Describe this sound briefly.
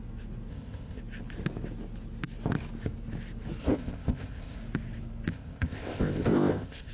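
Steady low hum inside a car cabin.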